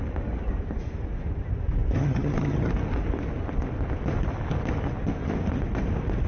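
Aerial firework shells bursting in rapid, overlapping succession: many sharp cracks and bangs over a continuous low rumble.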